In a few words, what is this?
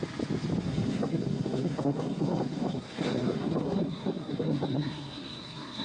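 wind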